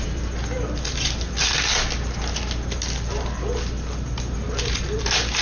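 Foil wrappers of 2021 Bowman Sapphire baseball card packs being torn open and crinkled by hand: two short bursts, about one and a half seconds in and again near the end.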